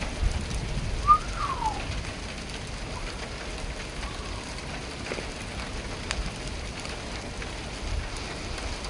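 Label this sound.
thunderstorm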